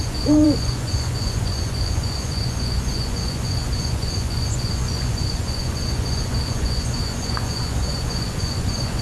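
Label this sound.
owl, frog, crickets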